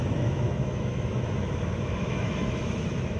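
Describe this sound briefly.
Twin General Electric TF34 turbofan engines of A-10 Thunderbolt II attack jets taxiing: a steady jet whine over a low rumble.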